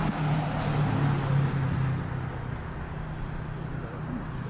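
A road vehicle passing by: its engine and tyre noise swells to a peak about a second or two in and then fades away.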